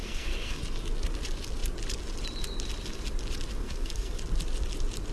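American pika giving short, bleat-like calls: one just after the start and a brief thin high squeak about two seconds in, over a steady low rumble and scattered sharp clicks.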